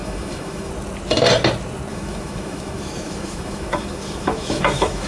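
Wooden spatula stirring chunks of beef curry in a large stainless steel pot: one loud knock against the pot about one and a half seconds in, then a few light taps and clicks as the meat is turned over.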